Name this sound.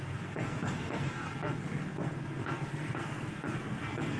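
meat cleaver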